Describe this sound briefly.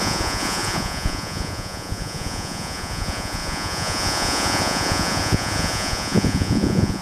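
Small waves washing up over a sandy beach and around rocks, a steady surf hiss.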